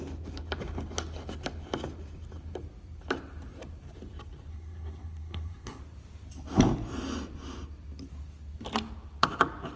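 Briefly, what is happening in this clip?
Handling noise from a 3D-printed bench dog with a plastic star knob and a plywood strip on a perforated workbench top: scattered knocks, clicks and rubbing as the parts are set in place and the knob is turned, with several bursts of close clattering. A faint steady low hum runs underneath.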